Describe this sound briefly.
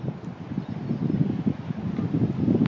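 Wind gusting over the microphone, rising and falling in uneven surges.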